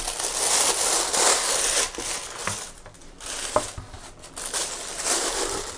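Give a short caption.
Tissue paper rustling and crinkling as hands pull it about inside a shoebox.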